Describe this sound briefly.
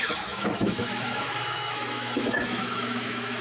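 Wooden square stock being handled and positioned at a miter saw, with scattered clicks and knocks over a steady machine hum.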